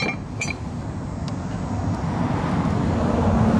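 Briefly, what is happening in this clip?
A road vehicle passing by.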